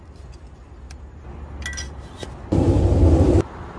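Light plastic clicks as a clamp-on bottle holder is snapped onto a camping chair's metal leg. About three seconds in comes a loud rushing noise that lasts about a second and starts and stops abruptly.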